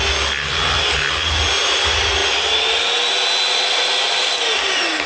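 Electric hand mixer running with its beaters in thick cake batter, a steady motor whine over a low rumble that stops about halfway through. The pitch rises a little, then the mixer is switched off and winds down near the end.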